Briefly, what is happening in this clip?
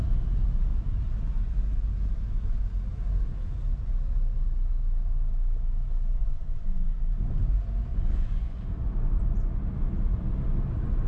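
Jeep Renegade diesel SUV on the move, heard from inside the cabin: a steady low rumble of engine and road noise.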